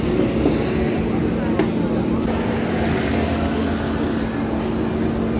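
Steady street traffic noise: vehicles running on the road, with a constant low hum under it.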